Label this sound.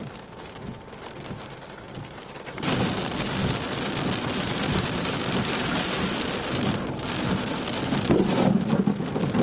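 rain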